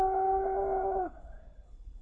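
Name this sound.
voice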